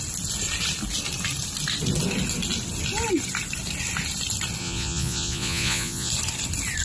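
Water gushing and spraying steadily from the top of a tall stainless-steel water tank, splashing down onto plants, as a continuous hiss.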